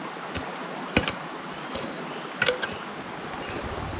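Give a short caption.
A small hand tool knocking and scraping in stony dirt as the ground is levelled for a tent.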